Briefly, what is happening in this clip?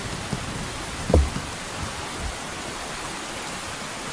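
Steady rain with an even hiss.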